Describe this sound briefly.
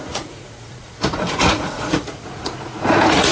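Sharp VC-H974U VCR's tape mechanism clicking and whirring as playback stops, over a faint steady hum.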